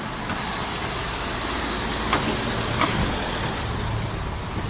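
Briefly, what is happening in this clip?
Street traffic.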